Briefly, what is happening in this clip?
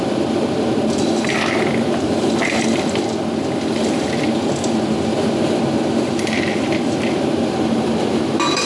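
Stainless-steel cooking pot of popcorn on a gas stove.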